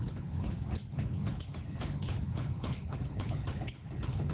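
Forge power hammers running with a steady low drone, over a quick, uneven run of sharp strikes, about three or four a second.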